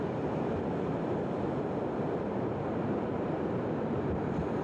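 Steady, even rushing roar of ocean surf and wind at the shore.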